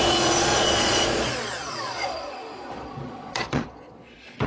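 Power miter saw cutting through a piece of white crown molding, then the blade spinning down with a falling whine over about two seconds. A few sharp knocks come near the end.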